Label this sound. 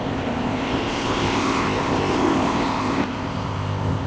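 traffic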